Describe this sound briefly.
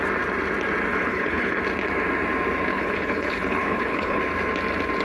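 AM radio reception hiss with scattered crackles of static.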